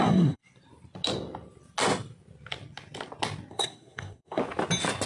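A masonry bit being pushed into the SDS chuck of a RYU RRH26 rotary hammer and locking in: two sharp clicks about a second apart, then lighter knocks and taps as the tool is handled. The motor is not running.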